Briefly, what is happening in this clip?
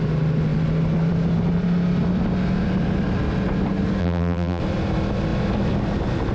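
Motorcycle engine running under way.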